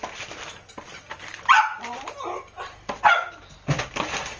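A small white dog barking in a few short, sharp yaps.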